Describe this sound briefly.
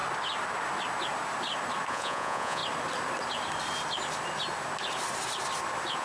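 Small birds chirping.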